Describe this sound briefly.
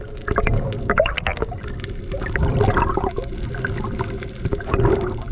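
Muffled underwater sound picked up by an action camera in its housing: low rumbling water movement and bubbling, with scattered clicks and knocks.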